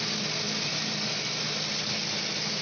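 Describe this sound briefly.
Vehicle engine humming steadily under road and tyre noise, heard from inside the cabin while driving.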